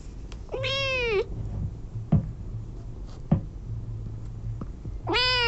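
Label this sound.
cat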